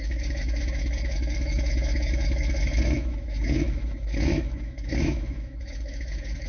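Car engine running steadily, with four brief surges near the middle.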